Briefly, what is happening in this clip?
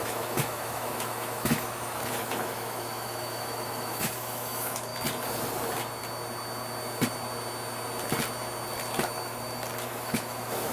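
Bissell vacuum running steadily through its hose and crevice tool, with a low hum and a thin high whine, while coins are sucked up the hose in irregular sharp clacks and rattles.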